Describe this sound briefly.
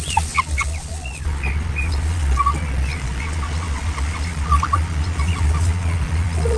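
Domestic poultry calling: scattered short clucks and chirps.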